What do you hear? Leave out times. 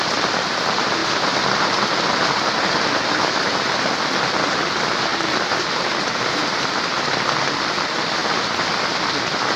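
Rain falling steadily, an even, unbroken hiss with no change in strength.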